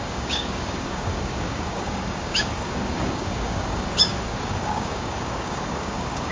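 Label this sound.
songbird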